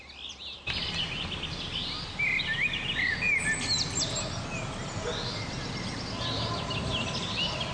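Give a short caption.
Songbirds chirping and singing, many short calls overlapping over a faint outdoor hiss.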